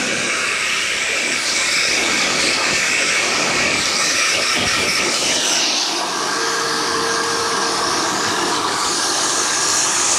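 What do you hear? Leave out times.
Shop vac running steadily, sucking soot out of the exhaust back pressure sensor port on a 6.7 Cummins exhaust manifold.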